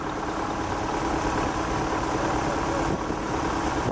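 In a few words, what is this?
truck engine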